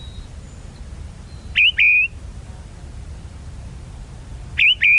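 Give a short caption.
Tropical mockingbird singing.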